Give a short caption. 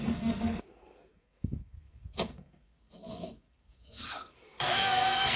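An Original Prusa i3 MK3 3D printer running a print, its stepper motors humming steadily.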